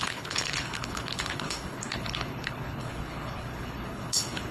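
Zip-lock plastic bag of dried sea moss crinkling as it is handled, with a run of crackles over the first couple of seconds that then thin out. A single sharp click comes near the end.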